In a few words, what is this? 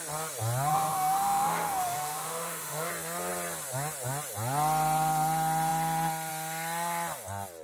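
chainsaw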